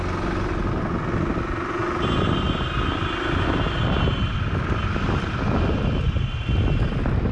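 A vehicle driving along a road: steady engine and road noise. A thin high whine comes in twice in the middle.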